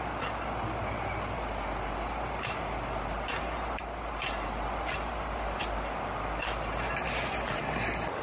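Sharp knocks or clicks at irregular intervals, roughly one every half second to a second, over a steady low rumble that stops shortly before the end.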